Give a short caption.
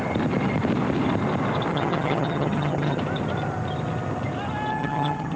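Military armoured vehicle under way.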